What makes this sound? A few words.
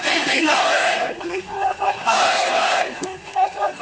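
crowd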